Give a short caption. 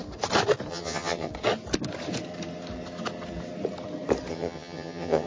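Irregular knocks, clatters and scrapes of white vinyl siding panels being handled against the metal starter strip, over a steady mechanical hum.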